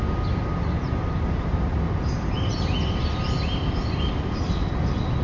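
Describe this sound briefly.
Outdoor ambience.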